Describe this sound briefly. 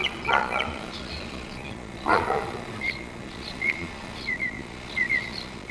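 A songbird singing short whistled phrases, repeating each many times before switching to another.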